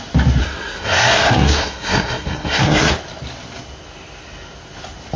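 Rummaging in a cardboard delivery box to unpack beer bottles: bursts of rustling with a few dull knocks, the loudest near the end.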